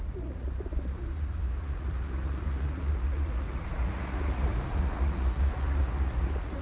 Brussels, Rue Arthur Diderich, pigeons
Saint-Gilles, Belgium